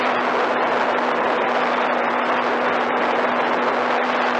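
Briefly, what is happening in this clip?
Onboard sound of a radio-controlled model airplane in flight: the motor and propeller give a steady hum under loud wind rushing over the microphone.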